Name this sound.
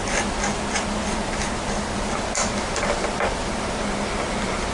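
case-back wrench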